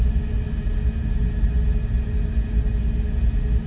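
A steady low rumble with a faint constant hum.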